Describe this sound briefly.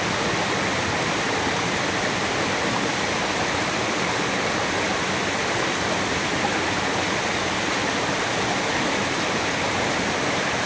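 Steady rush of a flowing stream: an even, unbroken hiss of water with no separate splashes or knocks.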